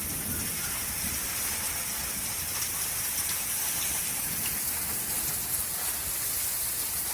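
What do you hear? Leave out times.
Heavy rain pouring down in a severe thunderstorm, a steady hiss.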